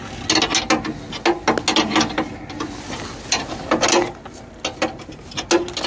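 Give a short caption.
Irregular clicking and rattling from hands working at plastic connectors, modules and terminal blocks inside a metal electrical cabinet, as connectors are pressed and checked for a loose fit.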